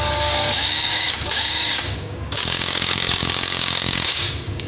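National EZ6506 cordless impact driver running in reverse. The motor spins freely with a whine for about two seconds. Then, with the socket held by hand, the hammer mechanism engages in a loud, rapid rattle of impacts for nearly two seconds and lets off near the end.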